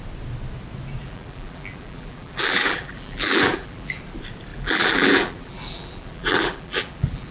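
A person slurping cold soba noodles up from the dipping cup: five loud, sharp sucks beginning about two and a half seconds in, the last one shorter. A couple of faint clicks follow near the end.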